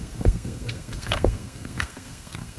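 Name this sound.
cat litter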